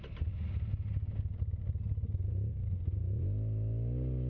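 ATV engine running at a rough, uneven idle with a few clicks at the start, then revving up about three and a half seconds in as the quad pulls away, the pitch rising and holding steady.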